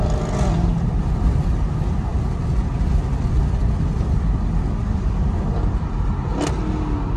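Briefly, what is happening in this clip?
Camaro ZL1's supercharged 6.2-litre V8 heard from inside the cabin while cruising, a steady low rumble with road noise.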